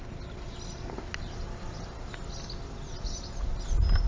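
Small birds chirping now and then in the background, with faint clicks of a rubber grommet and cables being handled at the base of a fibre-optic distribution box. A low rumble comes in about three and a half seconds in.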